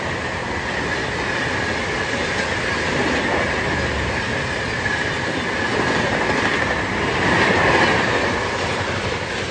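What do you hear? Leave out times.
Rajdhani Express coaches passing at about 130 km/h: loud rushing wheel-on-rail noise with clickety-clack over the rail joints and a steady high whine.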